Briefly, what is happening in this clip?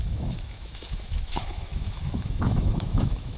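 Footsteps on a dry, leaf-littered dirt trail, falling in a steady walking rhythm, over a continuous low rumble on the microphone from the moving camera.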